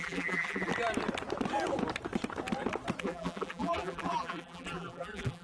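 Referee's whistle blown in one long steady blast of about a second and a half, signalling a try in a rugby match. Around it are touchline voices and irregular sharp clicks, with one sharp thump just before the end.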